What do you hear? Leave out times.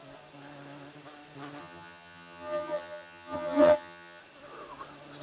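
Flying insects buzzing close to the microphone, a steady low drone that comes and goes.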